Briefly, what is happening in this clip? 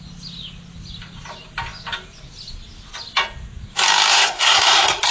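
Wrench and hand tools clinking and knocking on the rusty nuts and steel shanks of a tractor-mounted cultivator, as bolts are loosened to straighten the bent shanks.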